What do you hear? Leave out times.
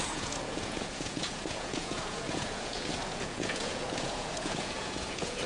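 Footsteps clicking on a hard floor, many light irregular steps.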